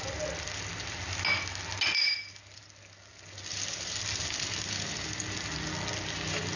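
Tomato sauce simmering in a clay tagine while a wooden spoon stirs it, with sharp knocks of the spoon against the pot about one and a half and two seconds in. The sound drops away for about a second just after the knocks, then the steady simmer returns.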